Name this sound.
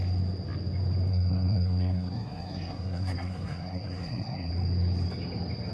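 insect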